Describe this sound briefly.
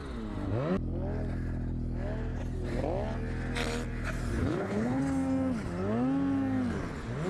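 Ski-Doo mountain snowmobile engine revving up and down again and again as the throttle is worked in deep powder.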